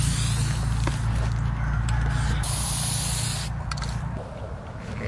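Aerosol spray paint can spraying in bursts: a hiss at the start and a louder, steady hiss lasting about a second midway.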